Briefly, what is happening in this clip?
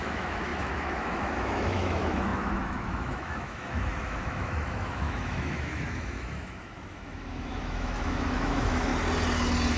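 Road traffic.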